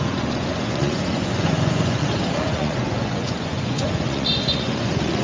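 Steady road and traffic noise with a dense low rumble, as heard while riding through traffic, with a brief high tone near the end.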